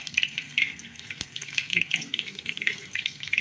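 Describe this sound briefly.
Whole dried red chillies frying in hot oil in a wok, sizzling with dense quick crackles as they are fried until crisp. A few louder strokes stand out, from a metal spatula stirring in the pan.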